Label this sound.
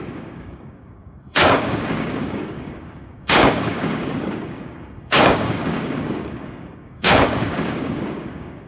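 rifle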